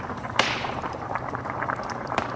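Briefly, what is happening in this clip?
A pot of stew bubbling steadily at a simmer, with a wood fire giving a few sharp crackles scattered through, over a steady low hum.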